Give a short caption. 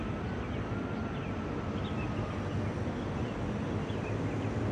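Outdoor traffic ambience: a steady rumble of road vehicles.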